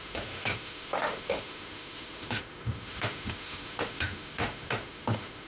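Chopped red onion frying in hot oil in a steel pan, with a steady sizzle. A metal spatula stirring it knocks and scrapes against the pan in about ten sharp, irregular taps.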